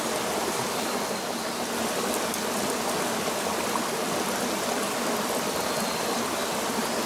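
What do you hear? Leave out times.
A rocky stream running steadily, a constant rush of water.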